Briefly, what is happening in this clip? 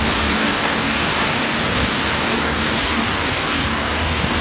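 A staged flash flood of water surging and crashing through the set, a loud, steady rush with a low rumble underneath.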